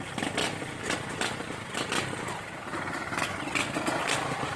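A vehicle engine running low, with irregular sharp knocks and rattles scattered through it, about ten in all.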